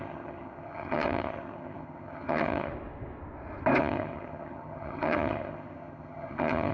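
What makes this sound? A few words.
pile driver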